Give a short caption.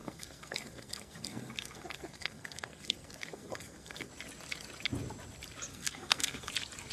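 Pigs chomping grain from a feed tub with many small crunching clicks, while chickens cluck around them.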